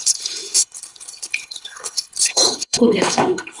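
Water poured from a small bowl into an iron kadhai of frying masala paste, splashing in a few sudden bursts starting about two and a half seconds in, after a quiet stretch.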